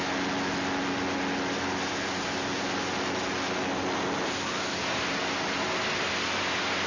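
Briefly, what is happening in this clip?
Quicksilver ultralight's engine and propeller droning steadily in flight, with wind rushing past the open seat.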